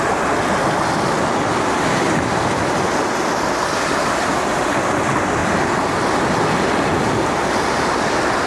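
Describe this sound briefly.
Small Black Sea waves breaking close by and washing up over a sandy shore: a steady rush of surf.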